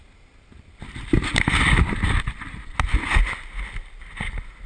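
Handling noise from a small camera's own microphone: knocks, clicks and rustling as the camera is handled and fitted into a hexacopter's camera mount. It starts about a second in and comes in irregular bursts, with a sharp click about three seconds in.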